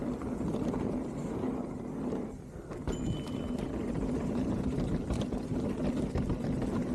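Mountain bike descending a dirt trail at speed: wind rushing over the microphone along with tyre rumble on the dirt and scattered rattles and clicks from the bike. A brief high squeak about three seconds in.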